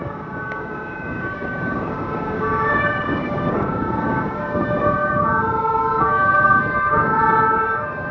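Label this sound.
siren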